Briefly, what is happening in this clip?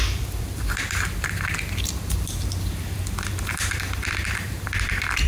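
Small plastic clicks and rattles from unscrewing the caps of contact lens cases, coming in short bursts several times.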